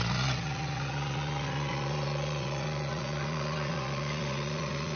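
New Holland 3630 tractor's diesel engine revving up in the first half second, then held at steady high revs while pulling a heavy load of sacks through soft dirt.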